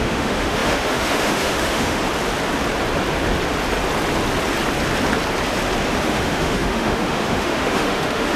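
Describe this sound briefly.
Rough surf: waves breaking and washing over one another in a steady rush of water, with wind buffeting the microphone.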